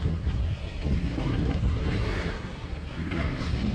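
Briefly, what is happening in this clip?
Mountain bike rolling fast down a gravel trail: a steady rumble of wind buffeting the action camera's microphone over tyre noise, with short knocks and rattles from the bike over bumps.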